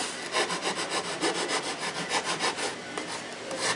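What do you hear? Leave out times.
Hand-sanding the edges of plywood: abrasive paper rubbed back and forth on the wood in quick short strokes, with a few brief pauses.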